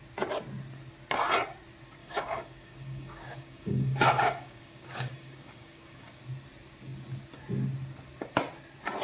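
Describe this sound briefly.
Thick jackfruit and wheat-flour dough being mixed in a metal bowl by hand and with a metal spoon: irregular scrapes and knocks of the spoon against the bowl and the wet squelch of the dough.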